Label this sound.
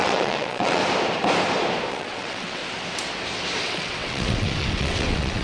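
wind noise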